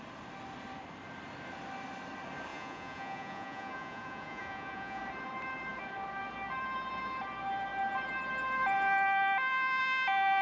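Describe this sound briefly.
Dutch ambulance two-tone siren alternating between a high and a low note, the sign of an urgent A1 run with blue lights.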